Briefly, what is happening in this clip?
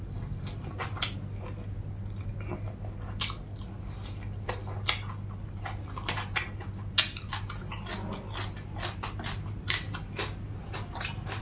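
Close-miked chewing and crunching of pounded long-bean salad and raw vegetable stems, with irregular crisp crunches throughout. A steady low hum runs underneath.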